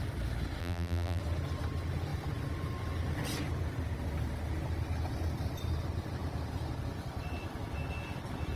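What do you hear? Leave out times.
Heavy diesel truck engine running steadily, driving the Schwing SX 42m truck-mounted concrete pump while it pumps concrete.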